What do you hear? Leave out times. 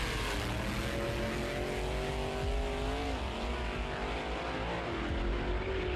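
Two street drag cars launching at full throttle and racing away.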